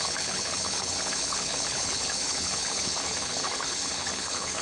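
Poa fish curry bubbling hard in a pot over a raised flame, a steady boil with many small pops as the sauce cooks down.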